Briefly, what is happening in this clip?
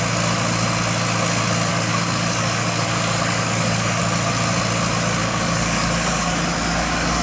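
Cummins four-cylinder diesel engine of a 2009 Bomag BF815 tracked asphalt paver running steadily at idle, with a constant hiss above the engine note.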